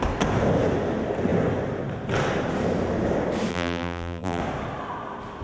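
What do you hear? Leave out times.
Footsteps and several heavy thuds on a skatepark ramp as a person runs and climbs up onto the ramp deck, with a few sharp knocks among them.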